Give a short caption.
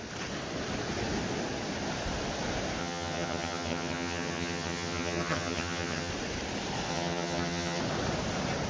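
Surf breaking and washing up a beach: a steady rush of waves with no let-up.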